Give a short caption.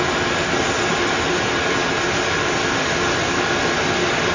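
Butter and pancake batter sizzling on a hot griddle pan.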